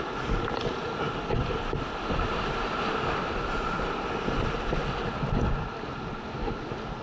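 Whitewater rushing around a plastic kayak running a river rapid, with paddle strokes splashing and a few short knocks scattered through it.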